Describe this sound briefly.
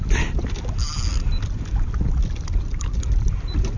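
Steady low rumble of water and wind against the microphone, with a few short hissing bursts.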